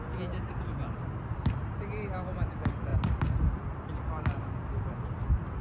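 A volleyball being struck in a pepper drill: about six sharp slaps of hands and forearms on the ball at irregular intervals, three of them in quick succession midway, over a steady low background rumble.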